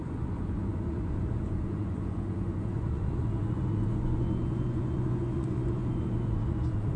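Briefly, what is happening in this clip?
Mercedes-Benz O530 G Citaro articulated bus heard from inside while under way: its turbocharged inline six-cylinder OM457hLA diesel and Voith DIWA automatic gearbox running.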